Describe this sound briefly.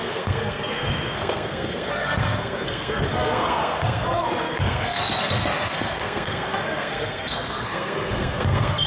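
Indoor soccer game: players' indistinct shouts and calls mixed with repeated thuds of the ball being kicked and bouncing on the turf.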